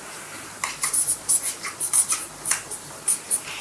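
Pens scratching on paper in quick, irregular strokes, faint and close to the microphone.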